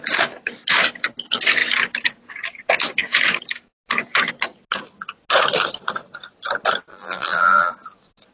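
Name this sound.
clicking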